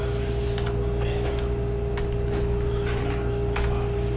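Steady electrical hum with a constant mid tone, broken by a few light clicks and taps from handling things at a desk, about one, two and four seconds in.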